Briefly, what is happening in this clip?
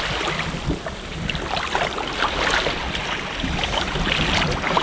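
Wind buffeting the microphone, with the sea lapping and slapping against a sea kayak's hull and a few small scattered ticks.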